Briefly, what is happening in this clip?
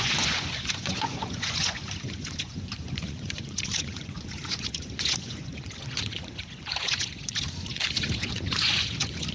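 Wind rumbling on the microphone and sea water slapping and splashing against a small outrigger boat's hull in frequent short splashes.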